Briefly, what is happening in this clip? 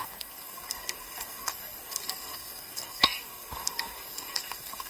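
Irregular light clicks, clinks and knocks of the rowing eight's oars and fittings.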